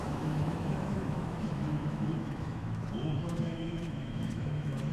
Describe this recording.
A car repair shop with open doors. And traffic passing by. Recorded using a Senheiser ME66, Edirol R-44 and Rycote suspension & windshield kit.